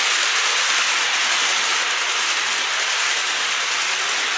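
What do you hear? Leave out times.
Model trains, a 787 series set and an ED76 locomotive with 14 series coaches, running on sectional track: a steady, fine rattling hiss of small wheels rolling over the rails and rail joints.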